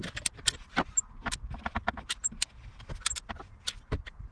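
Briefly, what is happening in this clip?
Hand-squeezed caulking gun clicking as its trigger is pumped over and over, pushing a bead of sealant out of the tube.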